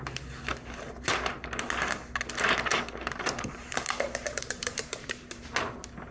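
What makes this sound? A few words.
transfer tape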